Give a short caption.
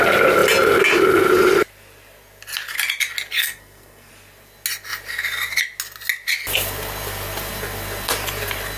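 Kitchen food-prep handling.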